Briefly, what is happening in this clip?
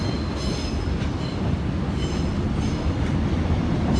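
A JR Freight EH200 electric locomotive and its container wagons running slowly into a station.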